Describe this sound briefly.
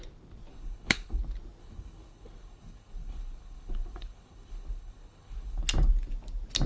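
Irregular sharp metal taps and clicks, a few with a short ring, from knocking a small pin back through on a Roberts RFM3 radio.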